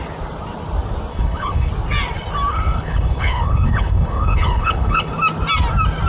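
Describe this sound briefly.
Geese honking.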